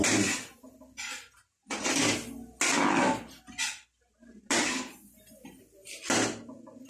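Metal spatula scraping and knocking against a large wok while stir-frying rice, in a run of irregular scrapes about a second apart.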